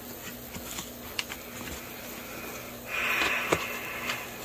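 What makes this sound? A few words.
cardboard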